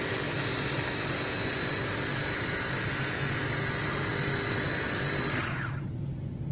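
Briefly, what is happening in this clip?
Electric food chopper's motor whining as its blades chop soaked urad dal.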